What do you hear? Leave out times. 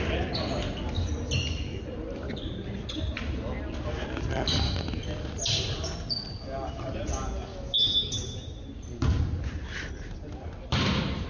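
Volleyball rally in a gymnasium: sharp, scattered slaps of the ball being passed and hit, ringing off the hall.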